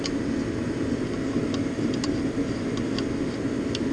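Steady machine-like background noise, with a few faint, scattered light metal clicks as the bolt of a valve spring compressor is threaded down onto its cup on an aluminium cylinder head.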